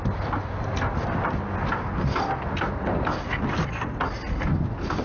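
Irregular light clicks and knocks from handling the electric winch on a wooden car-trailer deck, with no steady rhythm.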